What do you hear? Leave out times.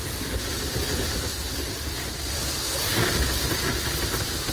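Loose-fill insulation being blown out of an insulation-blower hose: a steady rushing hiss of air carrying the fill.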